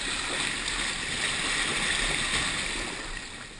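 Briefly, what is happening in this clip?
Water sloshing and splashing around a sea kayak's hull and paddle in a choppy sea, with swell washing against rocks and some wind on the microphone.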